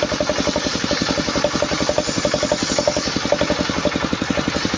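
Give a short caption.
Engine of a mobile circular sawmill running steadily with a fast, even beat while its large circular blade rips timber into planks; a high hiss of the blade cutting wood comes and goes with the cuts.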